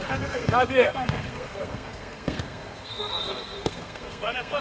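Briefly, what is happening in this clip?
Footballers shouting to one another, with the sharp thuds of the ball being kicked a few times.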